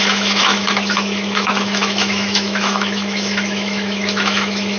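Cardboard box being worked open and handled, with a hot sauce bottle drawn out of it: scattered rustles, scrapes and light clicks, the sharpest about half a second in and again about a second later. A steady low hum runs underneath.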